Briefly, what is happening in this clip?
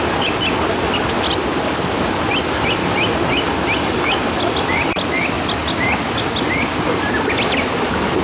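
A river flowing steadily, with many small birds chirping over it in short, quick calls.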